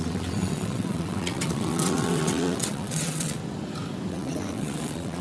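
A motor vehicle engine running close by: a steady low rumble that eases off slightly partway through.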